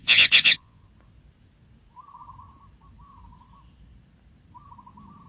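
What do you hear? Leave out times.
Kingfisher nestlings begging for food.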